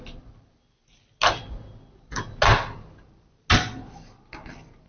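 Plastic clicks and knocks as a removable battery pack is pushed and seated into a Lenovo laptop's battery bay: about six separate sharp clicks, the loudest a little under three seconds in.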